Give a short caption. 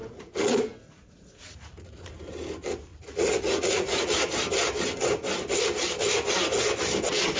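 Hand saws ripping walnut by hand, steady push-and-pull strokes rasping through the wood.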